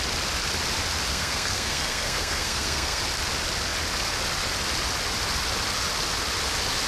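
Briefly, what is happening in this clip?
Steady rushing hiss of splashing water.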